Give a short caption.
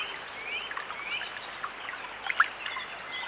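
Shallow stream running steadily under many short songbird chirps and calls. There are a few brief louder noises.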